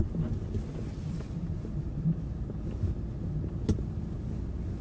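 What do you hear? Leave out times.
Cabin noise of a 2002 BMW 520i E39 driving slowly on snow: the inline-six engine running low and steady under tyre and road rumble.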